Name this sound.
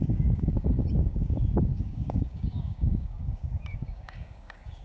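wind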